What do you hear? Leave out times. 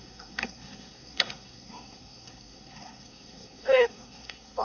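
Insects chirring steadily in two high, unbroken tones.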